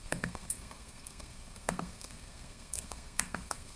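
Keypad buttons of an AGM M6 rugged feature phone being pressed one at a time while typing a text message: several faint, irregularly spaced clicks, some coming in quick pairs and triples.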